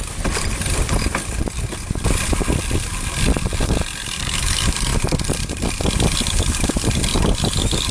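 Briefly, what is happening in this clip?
Wind buffeting the microphone over the rush of water along the hull of a Norsea 27 sailboat heeled under sail.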